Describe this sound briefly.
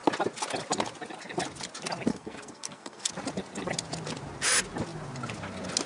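Cordless drill run in short bursts, drilling through a small aluminum aircraft-kit part.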